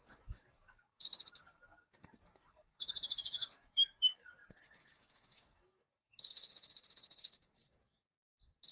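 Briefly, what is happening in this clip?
A songbird singing high-pitched phrases: rapid trills of repeated notes and longer held notes, in short bursts with brief pauses between.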